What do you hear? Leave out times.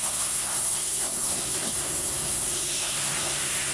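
CNC plasma cutter torch cutting 3/16-inch steel plate: a loud, steady hiss of the arc and its air jet.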